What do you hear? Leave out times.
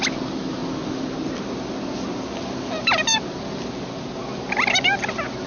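Felt-tip pen squeaking on folded paper in short strokes while tree shapes are drawn.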